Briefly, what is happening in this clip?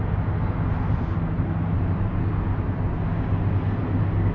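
Steady low hum and rumble heard inside a moving cable car gondola.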